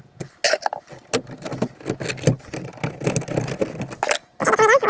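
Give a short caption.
Square D QO circuit breakers being handled and pressed into a panel: scattered small plastic clicks, scrapes and rustling.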